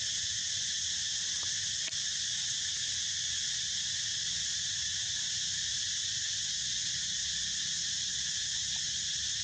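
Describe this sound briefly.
Steady, loud, high-pitched insect chorus that drones on unchanging, with a low rumble beneath it.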